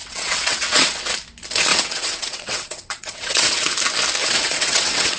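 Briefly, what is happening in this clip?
Clear plastic bag crinkling as hands open it and pull a wrapped tray out of it, with a couple of short pauses.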